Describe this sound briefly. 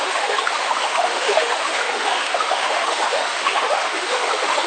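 Small rocky stream trickling and splashing over stones in a little cascade, a steady, even water sound.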